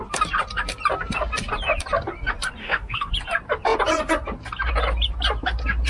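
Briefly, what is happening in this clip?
A mixed flock of chickens clucking continuously as they peck at food.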